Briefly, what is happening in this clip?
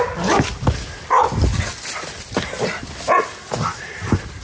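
Three short, loud animal calls.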